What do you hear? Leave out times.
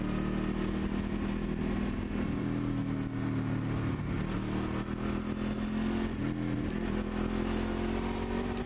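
Honda VFR800's V4 engine running while the motorcycle is ridden along a winding road.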